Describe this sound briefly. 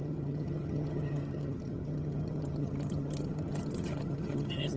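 Car cabin sound while driving: steady engine and road noise.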